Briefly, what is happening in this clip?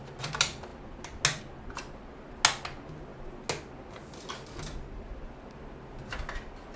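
Irregular sharp plastic clicks and snaps from a multi-compartment plastic pencil box being handled, as its trays and small drawers are pushed shut and its lid is closed.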